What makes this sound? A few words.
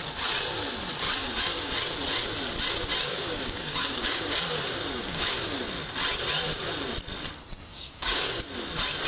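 RC car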